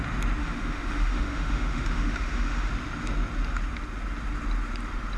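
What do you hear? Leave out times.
Motorcycle engine running at a steady cruise over a gravel track, with wind rushing over the microphone and a few faint ticks.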